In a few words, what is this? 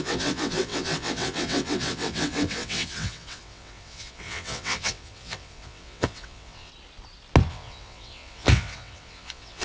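saw and axe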